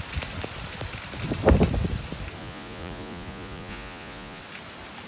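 Heavy rain falling in a steady hiss during a thunderstorm. A strong gust of wind buffets the microphone with a low rumble about one and a half seconds in, then eases.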